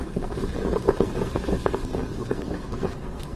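Broth in a stainless stockpot of corned beef and vegetables bubbling at a simmer: many small irregular pops and plops.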